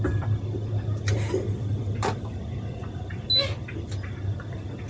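Twin outboard motors idling with a steady low hum, with a few sharp knocks and clicks of tow line and gear being handled on deck, one with a brief squeak.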